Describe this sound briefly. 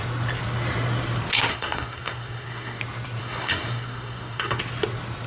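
Scattered clicks and taps of a hand pop rivet tool being handled and set onto a rivet in a small plastic project case.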